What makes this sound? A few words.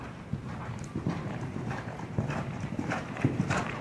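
horse hooves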